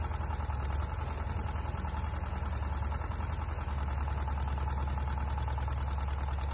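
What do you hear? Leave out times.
Homemade tracked excavator running steadily as its arm and bucket dig soil: a constant low drone with a steady higher whine.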